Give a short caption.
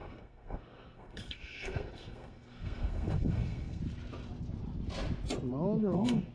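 Footsteps and handling knocks while walking across a dirt construction lot.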